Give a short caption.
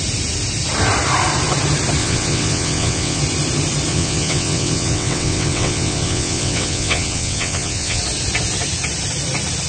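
Steady hiss of workshop background noise.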